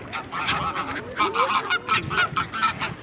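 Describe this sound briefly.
Geese honking over and over, many short calls overlapping.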